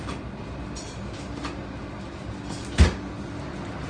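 Sushi knife cutting spear squid on a wooden cutting board: a few light ticks of the blade against the board, then one sharp knock about three seconds in and another light tick near the end.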